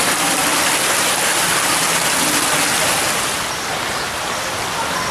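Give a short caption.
Shallow stream running over a stony bed: a steady rush of water.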